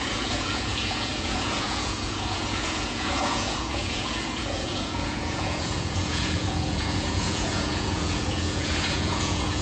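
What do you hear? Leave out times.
Hot-spring water running steadily into a stone bath, a constant rushing, with light sloshing and splashing as a bather moves through the water.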